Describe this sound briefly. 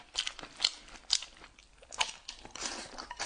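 Close-miked chewing and mouth sounds of someone eating rice, mixed with quick irregular clicks of wooden chopsticks against a ceramic bowl.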